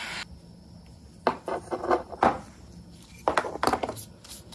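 A steady hiss cuts off about half a second in. Then come two clusters of sharp taps and short scrapes from objects being handled on a workbench, the loudest tap about two and a half seconds in.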